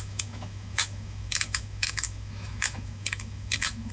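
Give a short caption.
Hobby knife blade scraping mould lines off a small plastic miniature part: faint scratching with irregular sharp little clicks as the blade catches the plastic, over a low steady hum.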